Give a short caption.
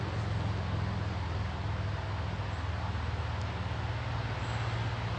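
Steady rush of water flowing below a dam.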